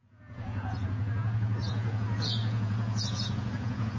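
A steady low engine hum fades in over the first half second and holds, with a few short high chirps about once a second.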